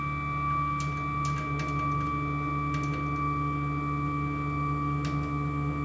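Closed-loop stepper motor driving the Z axis of a Sieg X2 CNC mini mill slowly up its ball screw: a steady whine with a few faint ticks, stopping abruptly near the end. The ball screw is chattering and the axis runs rough near the top of its travel.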